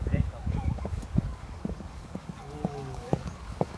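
A pony's hooves cantering on a sand arena: a run of dull thuds, about two a second. Faint voices in the background.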